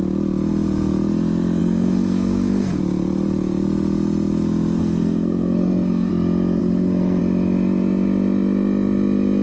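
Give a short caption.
Dual-sport dirt bike engine running under way, heard close from the handlebars with a steady, even note.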